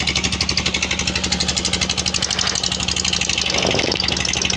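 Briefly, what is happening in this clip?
An engine running steadily with a fast, even pulse and some hiss, and a few dull thumps along the way.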